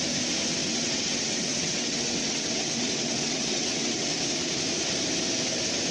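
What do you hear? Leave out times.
Steel wire drawing machine running at speed: a loud, steady whirring hiss from its spinning capstan drums and pulleys as the wire is drawn through.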